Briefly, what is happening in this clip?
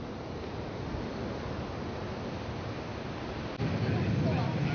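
Ocean surf breaking: a continuous rushing wash of waves and whitewater.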